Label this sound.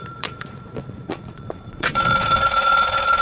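telephone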